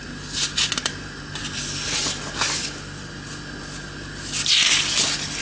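Paper pages of a paperback book being turned by hand: a few light taps and rustles, then a louder swish of a page turning about four and a half seconds in.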